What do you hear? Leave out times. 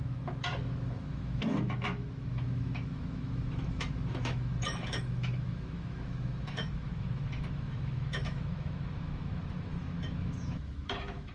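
Irregular metallic clicks and knocks, as of tools and steel parts being handled, over a steady low hum.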